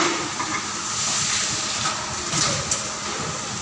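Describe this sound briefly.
Chipping hammer rapidly tapping along a fresh stick-weld bead on steel to knock off the slag, with fast metal-on-metal taps.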